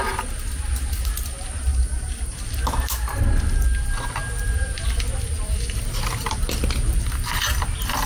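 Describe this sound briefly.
Irregular small clicks, taps and crunchy scrapes of food and utensils being handled, over a low steady rumble.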